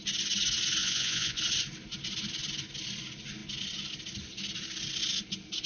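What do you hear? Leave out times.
Felt-tip marker rubbing back and forth over paper, a scratchy hiss in long strokes broken by short pauses as the tip is lifted.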